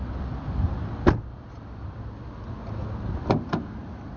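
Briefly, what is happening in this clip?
Mitsubishi Triton pickup doors.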